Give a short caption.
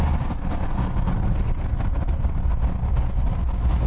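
Cabin noise of a 2002 Hyundai Galloper II on the move: a steady low engine and road drone heard from inside the vehicle.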